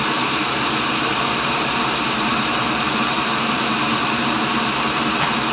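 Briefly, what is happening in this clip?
Cincinnati tool and cutter grinder running, its motor and grinding wheel spinning with a steady, even whir and hum.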